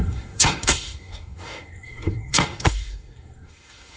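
Pneumatic brad nailer driving nails into a pine frame: four sharp shots in two quick pairs about two seconds apart, each with a short hiss of exhaust air, and a softer knock just before each pair.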